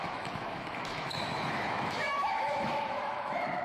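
Futsal game in a sports hall: players and coaches shouting over the steady noise of the hall, with the ball thudding on the wooden floor. A drawn-out shout stands out in the second half.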